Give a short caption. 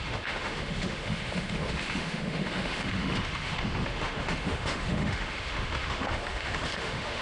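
Mountain bike rolling down a rocky singletrack: tyres crunching over stones and dirt, with frequent short knocks and rattles from the bike over rough ground, over steady wind noise on the microphone.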